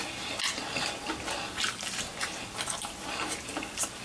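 A person chewing fried chicken, with irregular mouth smacks and clicks.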